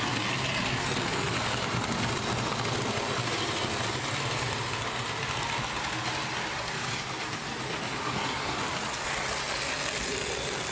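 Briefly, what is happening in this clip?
Märklin model trains running on the layout's metal track: a steady, even mechanical noise.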